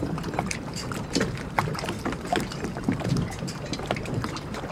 La nuit sur le port de ploumanac'h, les bateaux barbotent énergiquement le vent fait siffler les cordages et les mats s'entrechoquent.
A night at the Port, Boats are splashing, wind is whistling, masts are chiming.
Close up.
/Oktava mk012 ORTF & SD mixpre & Zoom h4n